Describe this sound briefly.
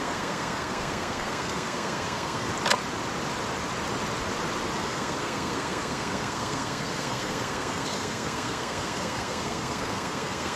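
Steady rush of a big, fast-flowing river, with a few brief clicks.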